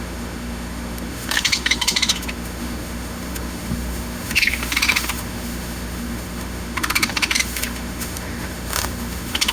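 Budgerigars chattering in four short scratchy bursts of rapid clicks and chirps, over a steady low hum.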